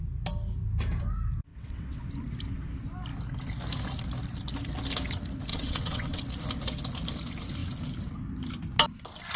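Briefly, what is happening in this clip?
Water poured from a plastic dipper into a stainless-steel basin, splashing over a snake as it is rinsed clean by hand, in two pours. Before that come a few sharp knocks of a knife working against the steel basin as the snake is cut.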